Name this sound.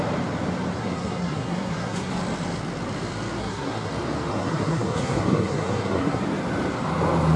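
concrete pump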